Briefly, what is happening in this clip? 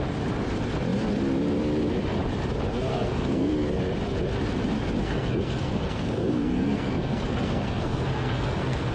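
Husqvarna enduro motorcycle engine revving hard, its pitch climbing and dropping again and again as the rider works the throttle and shifts gears on a trail, over a steady rush of wind and riding noise.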